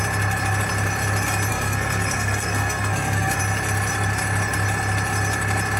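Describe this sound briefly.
ThyssenKrupp MS-10 vibratory pile hammer running continuously as it drives a pipe into the ground: a loud, even, pulsing drone with a steady high whine over it.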